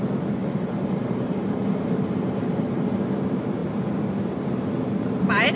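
Steady low road and engine drone heard inside a moving car's cabin.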